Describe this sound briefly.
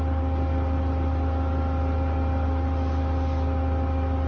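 Diesel engine of a 38-meter concrete boom pump truck running at a steady, unchanging speed, driving the hydraulics as the boom unfolds.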